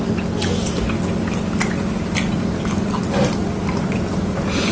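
People chewing mouthfuls of macaroni and cheese, with scattered small wet mouth clicks, over a steady low hum in the room.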